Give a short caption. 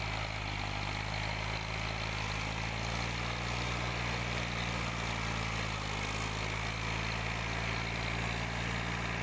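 Ford 3600 tractor's three-cylinder engine running steadily while it drags an implement through dry soil.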